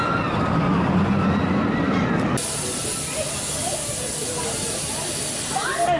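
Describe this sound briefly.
Amusement-park ambience: a jumble of voices and machinery.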